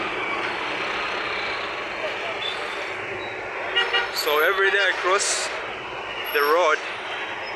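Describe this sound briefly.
Steady road traffic noise from passing cars and motorcycles.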